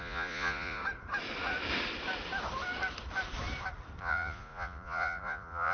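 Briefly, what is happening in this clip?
Birds calling.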